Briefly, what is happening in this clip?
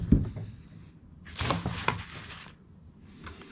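Hands handling a plastic oil bottle and funnel on the transmission case.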